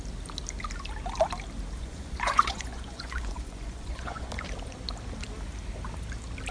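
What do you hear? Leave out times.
Shallow creek water sloshing and splashing as a person moves through it on their knees.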